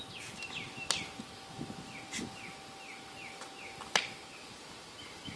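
Two dogs chewing and crunching raw meat and bones, with two sharp clicks, one about a second in and a louder one about four seconds in. A bird calls in the background with a run of short falling chirps.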